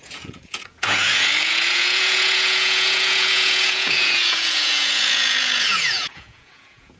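Biltema sliding mitre saw switched on: the motor whines up to speed and runs steadily for about five seconds while the blade is pulled down through a wooden board. The saw is then released and winds down. Light knocks of the board being handled come before and after.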